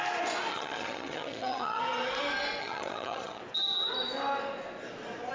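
Voices of spectators chattering in a large gym, then, about three and a half seconds in, a short referee's whistle blast signalling the server to serve.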